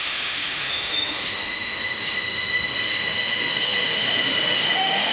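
Stockholm metro train pulling out of the station, with several steady high whining tones over its running noise, starting suddenly and holding level.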